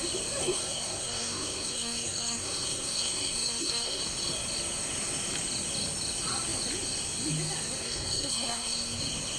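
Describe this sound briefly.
Night insects, crickets among them, chirping in a steady, pulsing chorus.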